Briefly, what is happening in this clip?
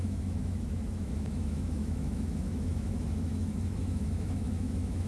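Passenger ferry under way: a steady low engine rumble mixed with the rush of water from its wake, heard on the open stern deck.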